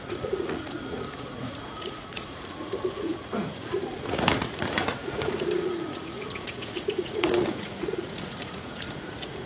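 Domestic pigeons cooing over and over, with bursts of wing flapping about four and a half and seven and a half seconds in as a young pigeon takes off and is caught.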